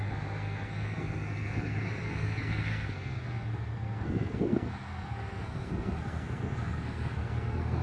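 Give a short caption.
A vehicle engine running with a steady low hum.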